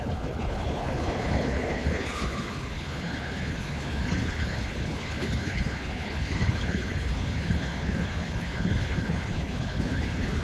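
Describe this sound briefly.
Passenger train hauled by an EP1M electric locomotive approaching and running past.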